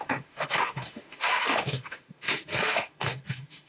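Cardboard and card-pack wrappers being handled: irregular short rustles, crinkles and light taps as a hockey card box is opened and a stack of cards is set down.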